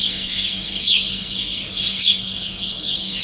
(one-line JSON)
{"title": "derb el horra, Fès, Morocco - Ryad Salama", "date": "2018-03-27 06:30:00", "description": "Oiseaux dans la cour du riad.", "latitude": "34.06", "longitude": "-4.98", "altitude": "353", "timezone": "Africa/Casablanca"}